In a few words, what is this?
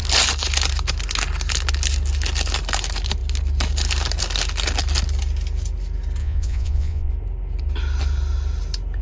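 foil wrapper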